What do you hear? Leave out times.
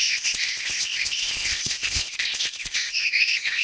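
Swiftlet lure recording: a continuous, dense chorus of high-pitched swiftlet chirps and rapid clicking twitters, played through speakers to call swiftlets in to nest in a swiftlet house.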